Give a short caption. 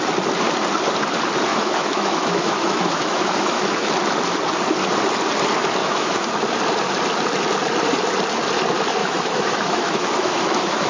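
Rocky stream rushing and splashing over boulders in small cascades: a steady, even rush of water.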